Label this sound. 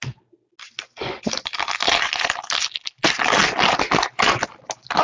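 card pack wrapper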